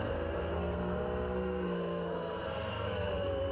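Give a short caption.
Super sprint race car engine at racing speed, heard from a camera mounted on the car. It runs loudly throughout.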